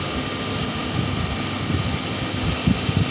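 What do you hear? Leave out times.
Double-spindle turn-mill CNC machine turning a workpiece under flood coolant: the steady hiss of coolant spray over the machine's running noise, with steady high-pitched tones and irregular low crackling throughout.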